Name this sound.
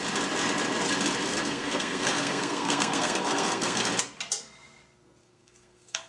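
drill press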